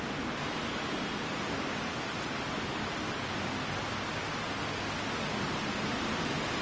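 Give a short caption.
Steady hiss of heavy rain during a thunderstorm.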